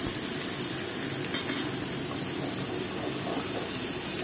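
Wet ginger, cumin and green chilli paste sizzling in hot oil in a wok of fried prawns, stirred with a metal spatula, with a sharp knock of the spatula about four seconds in.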